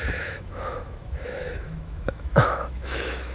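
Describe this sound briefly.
Close-up eating noises of a man eating roast duck with his hands: several short, breathy sucking and chewing sounds as he pulls meat off the bones with his mouth.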